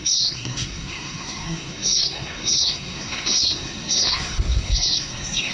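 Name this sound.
sparrow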